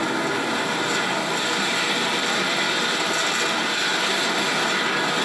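Steady running noise of a passenger train heard from on board: an even rushing hiss over a low rumble, growing slightly louder in the second half.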